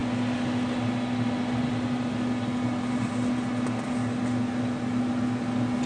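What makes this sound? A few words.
electrical hum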